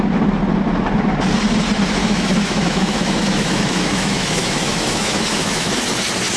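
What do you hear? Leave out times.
Steam locomotive hauling a passenger train past at speed: exhaust and the rolling noise of the engine and coaches on the rails.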